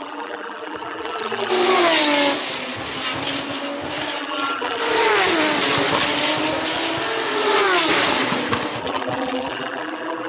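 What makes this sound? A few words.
race car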